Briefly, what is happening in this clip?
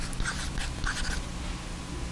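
Handwriting sound on paper.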